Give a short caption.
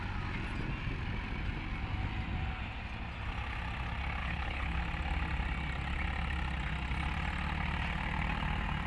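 Several farm tractors' diesel engines running steadily while they pull box scrapers through loose sand.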